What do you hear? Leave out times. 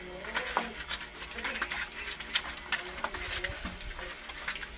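Young puppies, about a month old, giving a few short, high whimpering squeaks, with light clicks and scratching of paws on cardboard.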